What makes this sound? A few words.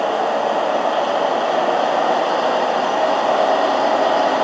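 diesel locomotive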